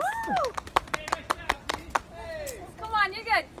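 A person cheering a climber on with excited, wordless yells that rise and fall in pitch. About a second in, the yelling breaks for a quick run of about ten sharp slaps, roughly eight a second.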